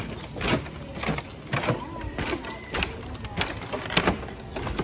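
Footsteps on the bamboo slats of a hanging bridge, sharp knocks about two a second.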